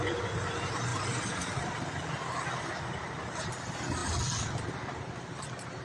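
Road and engine noise from a moving vehicle, with a brief louder rush about four seconds in.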